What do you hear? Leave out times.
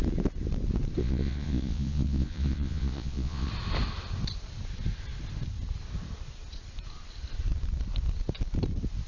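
Wind buffeting a handheld camera's microphone, with a hiker's footsteps on a dirt and gravel trail.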